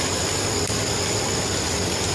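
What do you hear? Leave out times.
Steady high-pitched drone of insects, two even tones held without a break.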